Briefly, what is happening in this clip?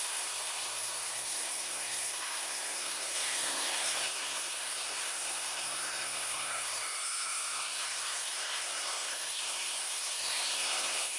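Benchtop table saw ripping lengthwise through a dry, dead spruce log, a loud steady cutting noise.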